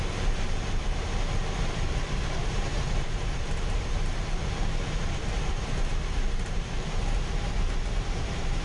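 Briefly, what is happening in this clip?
Bus cabin noise at highway speed: a steady, low engine drone mixed with road and tyre noise, unchanging throughout.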